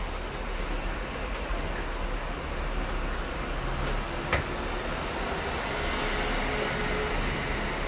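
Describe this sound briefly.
Steady rumble and running noise heard aboard a Hong Kong double-decker tram.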